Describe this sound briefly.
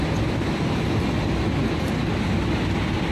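Steady low rumbling background noise.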